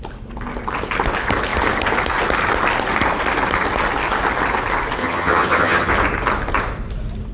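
Audience applauding: the clapping builds up about a second in, holds steady with a few sharp claps standing out, and stops fairly abruptly near the end.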